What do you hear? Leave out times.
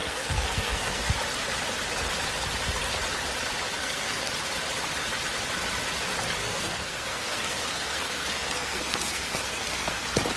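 Small woodland stream running faintly over rocks, a steady even rush of water.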